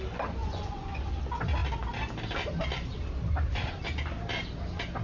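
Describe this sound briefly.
Steel chains hanging from homemade concrete weights clinking and rattling, with sharp metallic clicks, as the weights are pressed up and lowered in repetitions.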